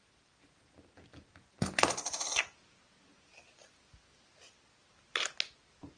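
Plastic cap of a vitamin tablet tube being worked open: a quick run of rattling plastic clicks about one and a half seconds in, lasting under a second, then two or three sharp plastic clicks a few seconds later.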